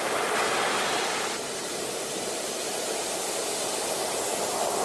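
Ocean surf washing onto a beach, a steady hiss of breaking waves that eases slightly about a second in and builds again toward the end.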